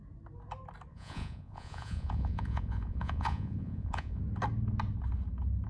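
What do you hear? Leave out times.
Sharp plastic clicks at irregular intervals, about a dozen, from a toy RC helicopter transmitter's control sticks being worked with the thumbs.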